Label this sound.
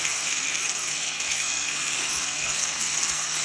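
angle grinder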